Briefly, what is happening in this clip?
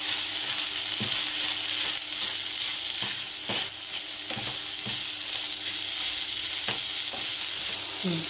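Salagubang (June beetles) sautéing with tomatoes in a frying pan: a steady sizzle, with a wooden spatula stirring and now and then knocking or scraping against the pan.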